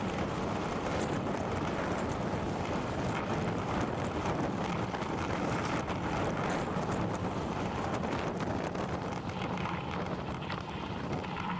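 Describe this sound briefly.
Wind rushing over the microphone and tyre noise on tarmac from a bicycle riding along a lane.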